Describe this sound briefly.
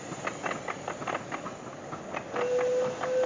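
Miniature steam locomotive and its wagons running past on a garden railway. Steam hisses.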